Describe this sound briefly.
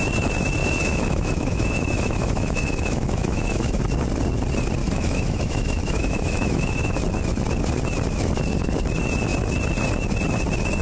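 Wind buffeting the microphone of a camera on the roof of a moving car, with road noise. It is a loud, steady noise carrying a thin, high whistle that wavers slightly in pitch.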